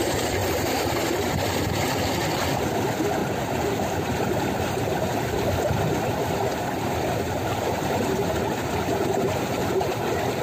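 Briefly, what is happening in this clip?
Steady low rushing outdoor noise, with a few faint knocks scattered through it.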